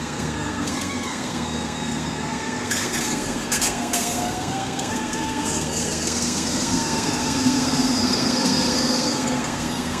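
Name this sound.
bus engine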